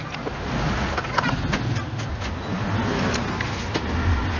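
Clicks, knocks and rubbing from a homemade angle-grinder miter saw as its head is pulled down and moved on its wooden jig and sliding rails, with no clear motor whine.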